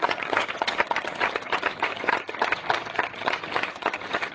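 Crowd applauding, many hands clapping steadily at once.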